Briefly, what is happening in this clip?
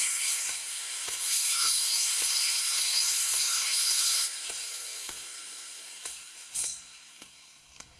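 Electric angle grinder running loud and grinding steel rebar brackets.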